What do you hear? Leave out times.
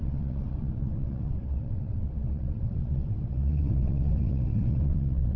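1970 Dodge Charger R/T's V8 heard from inside the cabin: running steady and low.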